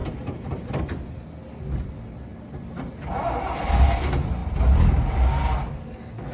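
1949 Dodge truck's flathead six being cranked over by the starter for about three seconds, beginning about three seconds in, after a few clicks.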